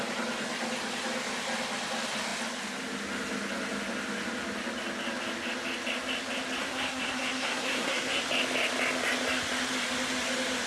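Three-rail O gauge model trains running on the track: a steady electric hum and rolling wheel noise, with a stretch of rhythmic clicking in the middle. A locomotive whistle dies away just at the start.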